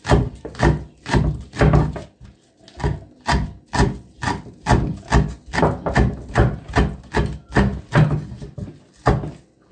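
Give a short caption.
Knife chopping onion on a cutting board.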